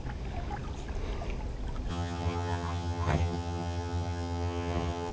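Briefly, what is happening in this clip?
Steady low rumble of river water flowing close to the microphone.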